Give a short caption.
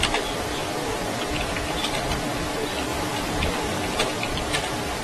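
Typing on a computer keyboard: faint, irregular key clicks over a steady low hiss.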